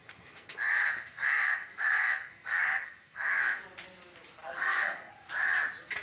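A crow cawing: seven harsh calls, a run of five about half a second apart, a short pause, then two more.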